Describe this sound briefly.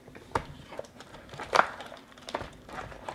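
Plastic wrapping and foil card packs crinkling and tearing as a sealed box of Panini Chronicles football cards is unwrapped and opened by hand. The sound comes in irregular bursts of crackling with small taps and clicks.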